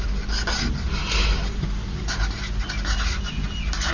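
Felt-tip marker writing on paper: a run of short, soft scratching strokes as the letters are formed.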